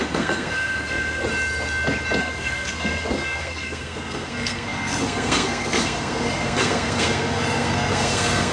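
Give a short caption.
AMT commuter train of Bombardier bi-level coaches rolling past, its wheels clattering over the rail joints with a steady run of clicks. The level-crossing signal bells ring throughout.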